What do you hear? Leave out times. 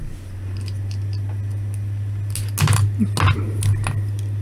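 Small plastic building bricks clicking and snapping as they are pressed together and handled.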